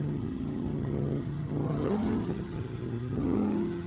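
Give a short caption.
Toyota Tacoma pickup's engine revving up and down over and over as the truck crawls over rocks, its pitch climbing and dropping several times under throttle.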